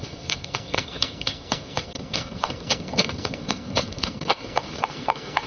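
Wooden pestle pounding garlic and chili in a wooden mortar: a steady run of sharp knocks, about four a second, starting about half a second in.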